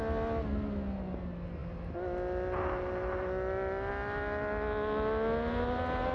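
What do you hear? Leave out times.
Motorcycle engines recorded onboard, in three clips one after another.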